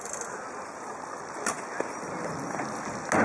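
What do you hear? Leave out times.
BMX bikes on a jump box ramp.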